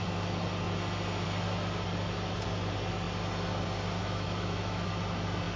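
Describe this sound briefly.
Steady low mechanical hum with a faint hiss above it, holding the same level and pitch throughout without rising or fading.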